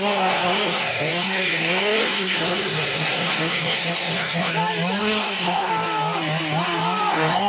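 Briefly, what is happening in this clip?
A small engine revved up and down over and over.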